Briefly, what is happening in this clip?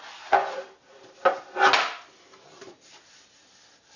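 A few sharp clacks and knocks of a plastic board and hand tools set down on a tile floor.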